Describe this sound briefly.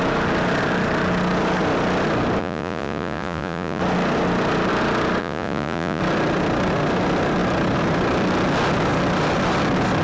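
Racing lawn mower engine running loud at a steady high speed under load.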